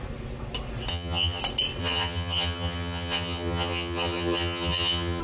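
A spoon clinking and scraping against a bowl as the bowl is emptied into a plastic container: a quick run of irregular sharp taps starting about half a second in and stopping shortly before the end.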